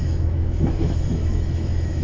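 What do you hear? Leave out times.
KiHa 110 diesel railcar under way, heard from its cab: the DMF14HZ diesel engine's steady low drone over wheel-on-rail running noise.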